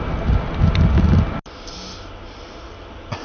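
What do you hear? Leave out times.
Rumbling wind and road noise from riding an e-bike at speed.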